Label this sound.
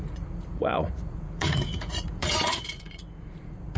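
hammer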